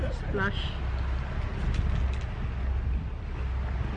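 Steady low rumble of wind buffeting the microphone, with a short vocal sound about half a second in.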